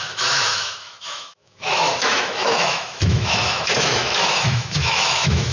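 A person's heavy gasping breaths and grunts, with a few low thuds. The sound breaks off for a moment about one and a half seconds in, then resumes as irregular rasping breaths.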